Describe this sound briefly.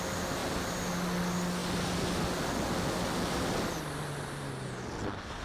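RC Extra 330L model plane's engine and propeller heard from on board, with wind rushing over the microphone.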